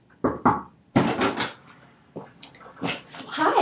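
Brief, indistinct speech and a few short knocks or shuffles from people moving about a small room. A voice starts speaking clearly near the end.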